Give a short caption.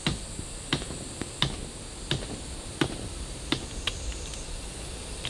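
Steady high-pitched insect drone.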